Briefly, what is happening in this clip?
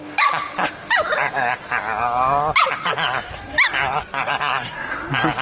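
A small puppy whining and yipping, several short high-pitched cries, while it is held up and mouths at a man's face.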